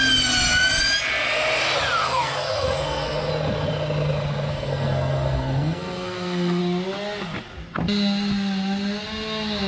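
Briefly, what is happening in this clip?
Ridgid miter saw running as its blade cuts through a laminate flooring plank.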